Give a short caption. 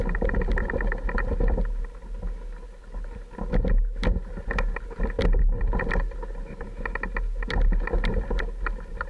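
Off-road motorcycle engine running steadily at low speed on a rough, rocky trail, with frequent irregular knocks and rattles from the bike going over rocks.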